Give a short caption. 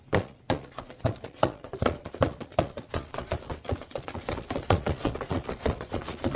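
High-heeled pumps tapping fast on the floor of a cardboard box.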